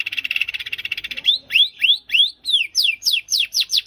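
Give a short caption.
White-rumped shama singing: a harsh buzzy rattle.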